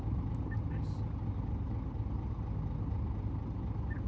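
Diesel engines of a Komatsu PC1250 hydraulic excavator and a mining haul truck running under load with a steady low rumble while the excavator loads overburden into the truck. A few short sharp clicks come about half a second in.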